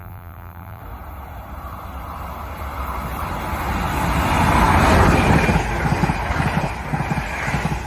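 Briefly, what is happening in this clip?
Amtrak Acela high-speed electric trainset passing through a station at speed.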